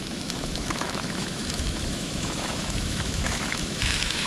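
Stir-fry beef sizzling and crackling in a hot pan, the sizzle getting louder about four seconds in.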